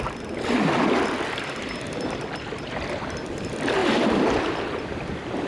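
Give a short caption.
Small waves breaking and washing over a shingle beach.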